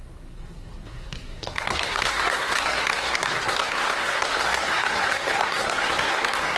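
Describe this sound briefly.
A concert band's last held low note dies away.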